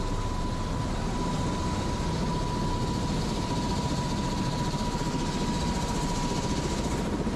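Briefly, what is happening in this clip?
Airbus H130 helicopter running on the pad with its rotors turning: a loud, steady rush of rotor and engine noise.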